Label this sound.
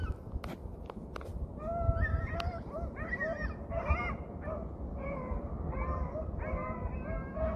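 hound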